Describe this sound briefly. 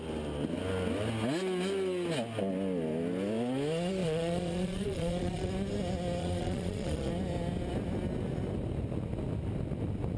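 KTM 125 SX two-stroke dirt bike engine running hard under a rider.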